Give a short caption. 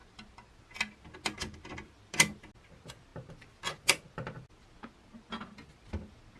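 Irregular small metallic clicks and taps of painted sheet-metal toy airplane parts and tiny screws being handled and fitted together.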